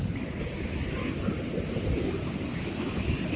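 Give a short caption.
Steady wash of ocean surf on the beach, with some wind rumbling on the microphone.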